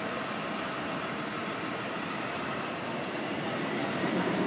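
Steady noise of street traffic and vehicle engines, growing a little louder near the end.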